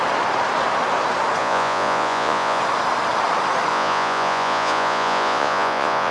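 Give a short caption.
Toronto streetcar rolling along its tracks amid street traffic, heard as an even, steady running noise with no distinct knocks or horns.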